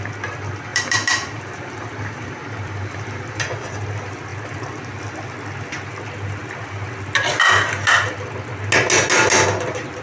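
A metal spoon scraping and clinking against a metal cooking pot as chicken yakhni broth is stirred, in a few short bursts about half a second in and again near the end, over a steady low hum.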